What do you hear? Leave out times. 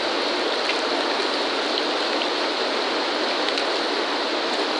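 Steady rush of a fast-flowing river, with a couple of faint clicks.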